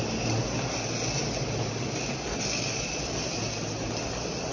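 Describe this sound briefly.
A live-steam model Shay locomotive and its heavy freight cars rolling past on the track: a steady rumble of wheels on rail with a low hum.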